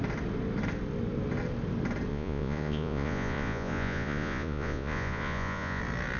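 Yamaha RX-King's 135 cc single-cylinder two-stroke engine running at low speed through its stock-pattern muffler, rising in pitch near the end as the bike accelerates.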